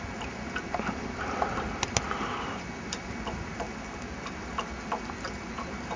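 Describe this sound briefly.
Heavy wet snow falling, heard as faint, irregular ticking and pattering as the flakes land.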